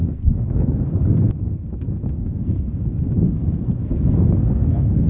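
Wind buffeting the microphone: a steady, loud low rumble with no distinct events.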